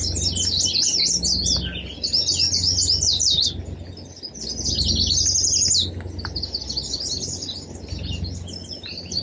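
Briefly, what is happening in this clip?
Songbirds singing in leafy woodland.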